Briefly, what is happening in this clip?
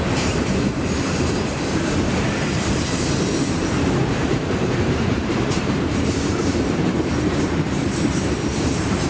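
Freight train of autorack cars rolling past steadily: a continuous loud rumble and clatter of steel wheels on the rails. A thin high wheel squeal rises above it now and then.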